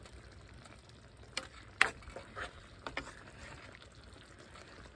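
Metal ladle stirring and scooping thick sauce in a pot, clinking against the pot four times, loudest about two seconds in.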